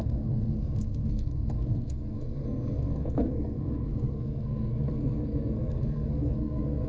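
Steady wind rumble on the microphone and tyre noise from a road bike riding at speed, with a few faint clicks about half a second in.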